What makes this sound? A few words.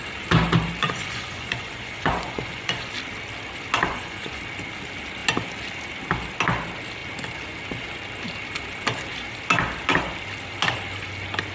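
stirring pan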